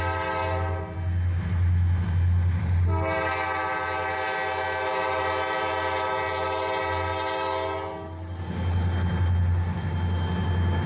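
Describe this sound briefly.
EMD SD40-2 diesel locomotive's multi-chime air horn sounding the grade-crossing signal: long, long, short, long.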